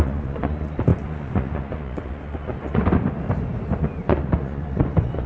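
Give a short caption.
Big fireworks display: many sharp bangs in quick, irregular succession over a continuous low rumble.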